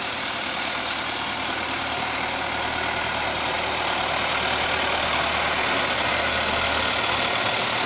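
Engine of a municipal street-watering truck running steadily, with a low hum that grows a little stronger partway through, under a constant hiss of spraying water and rain.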